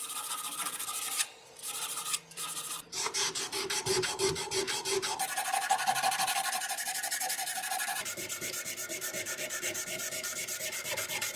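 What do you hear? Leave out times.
Sandpaper rubbed by hand in quick back-and-forth strokes over a flat steel surface, a dry scraping rasp that stops and restarts several times. It changes character a few times as the paper is swapped for finer grits in the hand-polishing sequence.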